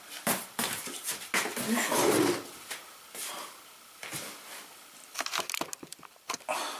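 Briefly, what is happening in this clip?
Folding camp cot being opened out: its metal frame clicking and knocking as the bars spread and lock, with the fabric bed rustling.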